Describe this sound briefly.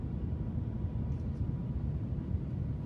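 Cabin noise of the Shanghai Transrapid maglev train running at high speed: a steady, loud, low rumble with a faint steady whine over it.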